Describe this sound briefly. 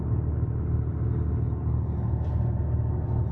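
Passenger ferry's engine running in a steady, loud low drone.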